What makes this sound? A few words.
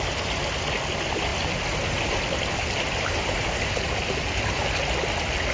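floodwater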